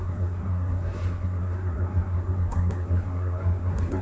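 Steady low electrical hum and room noise picked up by a desk microphone, with a few quick computer-mouse clicks near the end.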